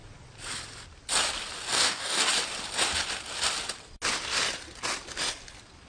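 Dry leaf litter crackling and rustling as hands rummage through it, in a run of crunchy bursts lasting about four seconds.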